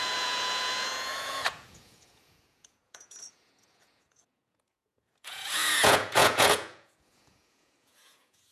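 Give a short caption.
Cordless drill spinning up with a rising whine.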